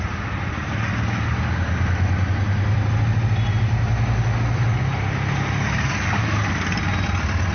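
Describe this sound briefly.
Engine of a moving vehicle heard from inside while riding, a steady low hum with road and wind noise.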